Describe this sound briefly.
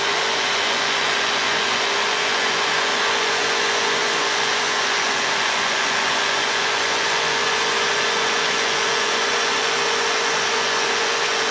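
CNC router spindle running steadily as its bit cuts letters into a white-faced MDF board, with a dust-extraction vacuum running alongside: an even rush of air under a steady machine whine.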